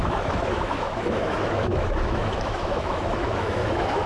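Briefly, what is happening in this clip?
Small outboard motor pushing an inflatable dinghy across calm water: a steady low hum under water rushing along the hull.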